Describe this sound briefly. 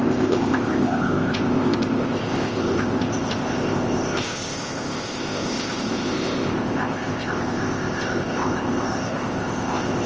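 Automatic steam shirt-ironing machinery running: a steady loud hum with a constant low tone, and hissing that comes and goes several times.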